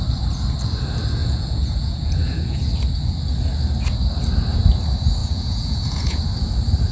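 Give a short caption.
Insects singing in a steady high-pitched chorus of several unbroken tones, over a low rumble.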